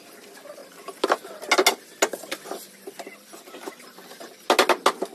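Wooden pallet boards knocking against each other and the workbench as they are glued and fitted together on dowels. A few scattered knocks come in the first half, then a quick run of sharper, louder knocks near the end.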